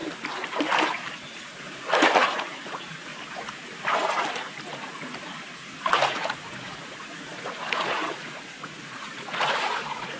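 Shallow muddy water splashing and sloshing as a man wades and gropes through it with his hands, in separate splashes about every two seconds.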